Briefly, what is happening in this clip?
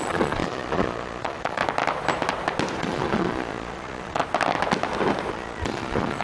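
Aerial fireworks display: a rapid, near-continuous series of shell bursts and sharp cracks.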